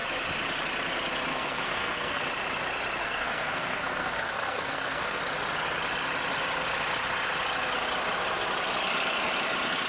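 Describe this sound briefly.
Mercedes-Benz Atego fire engine's diesel engine idling steadily.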